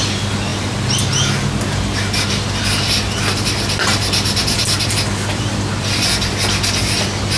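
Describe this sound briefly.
Black felt-tip marker drawing on a paper sketchpad: short scratchy strokes that come and go, with a couple of light ticks, over a low steady hum.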